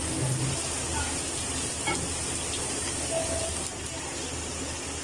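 Sliced onion and ground spices sizzling steadily in hot oil in a nonstick wok, with a couple of faint light clicks.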